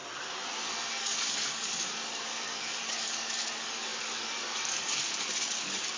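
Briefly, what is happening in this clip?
Shark Lift-Away upright vacuum running on carpet, with crackling and crunching as it sucks up scattered debris and a few sharp clicks of bits hitting inside.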